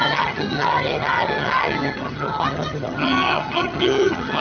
15O - Occupy Den Haag, Malieveld
15 October 2011, 13:00